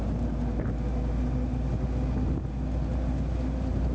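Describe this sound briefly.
Hotchkiss M201 jeep's side-valve four-cylinder engine running at a steady cruise under way, heard from the driver's seat: an even drone with a low rumble, and a few light rattles.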